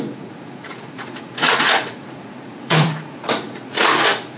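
Nerf Rough Cut 2x4 pump-action dart blaster being pumped and fired: a run of about seven sharp plastic clacks and pops, several in quick pairs, the strongest near the middle.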